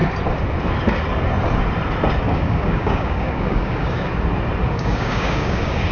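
Rake of passenger coaches rolling slowly through a station, with a steady low rumble and the wheels clicking over rail joints about once a second.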